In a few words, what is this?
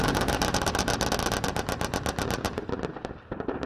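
machine gun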